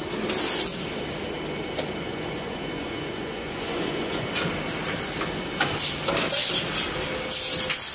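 Glue-bottle extrusion blow molding machine running with a steady mechanical hum. Bursts of air hiss come about half a second in and again near the end, with scattered clicks and clunks from the moving molds and the pneumatic deflashing unit.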